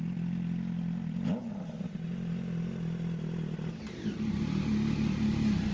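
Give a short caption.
Suzuki GSR 600 inline-four with a MIVV exhaust, dB killer removed, accelerating up through the gears as it rides in and past.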